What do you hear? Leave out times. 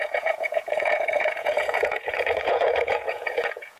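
Muffled rushing water noise picked up by an action camera underwater, with many small clicks and knocks.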